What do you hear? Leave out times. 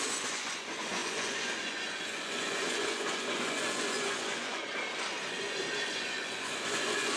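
Freight cars of a long train rolling past close by: steel wheels clacking over the rail joints, with a steady high wheel squeal running underneath.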